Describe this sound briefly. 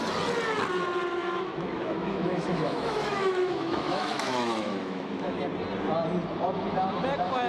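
Racing engines running at high revs as vehicles pass along the track one after another. Each passes with a falling pitch, and the engines rise again through the gears.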